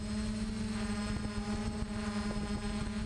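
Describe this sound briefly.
DJI F450 quadcopter's four electric motors and propellers running with a steady multi-tone whine, heard close up from the camera mounted on the craft.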